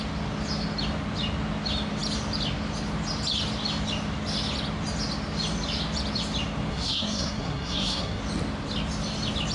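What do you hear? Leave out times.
A small bird chirping in short, quick calls again and again, over a steady low hum.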